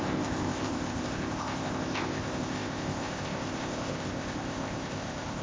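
A fishing trawler's machinery running steadily as the full net is hauled aboard: an even low hum under a constant hiss.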